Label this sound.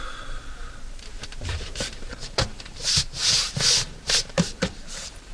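person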